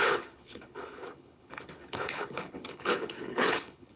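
Spiral-bound paper planners being handled: several short rustles of covers and pages rubbing and scraping against each other, then a sharp knock a little past four seconds in.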